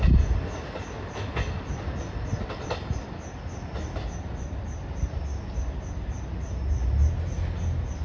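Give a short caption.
E233 series 3000 electric train pulling away, its wheels clacking over the rail joints as it recedes.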